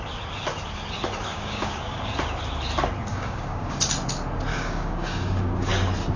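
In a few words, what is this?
jump rope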